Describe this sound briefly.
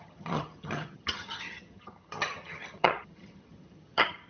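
Kitchen counter clatter while a sandwich is assembled: irregular clinks and knocks of a plate, bread being set down and a plastic bag handled.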